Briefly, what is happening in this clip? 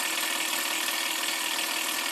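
Milwaukee M12 cordless impact driver drilling into 6 mm metal plate with a twist bit.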